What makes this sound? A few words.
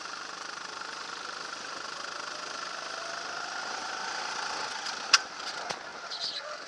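go-kart engine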